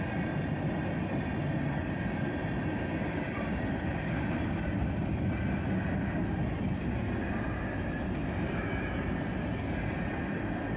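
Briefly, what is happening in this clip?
Freight train of covered hoppers and tank cars rolling steadily past at a grade crossing: a loud continuous rumble of wheels on rail, with a steady high ringing tone above it.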